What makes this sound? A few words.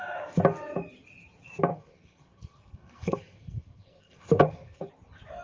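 cleaver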